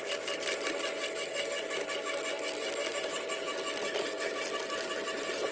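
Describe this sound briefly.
Small electric garden shredder (wood chipper) running steadily with a motor whine while it chops kale stalks fed into its hopper.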